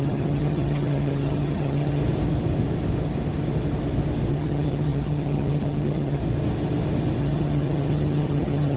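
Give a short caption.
Strong thunderstorm wind blowing steadily, a low rushing noise with no gusts or breaks standing out.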